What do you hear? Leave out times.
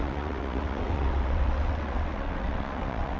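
Märklin model train running on the installation's track.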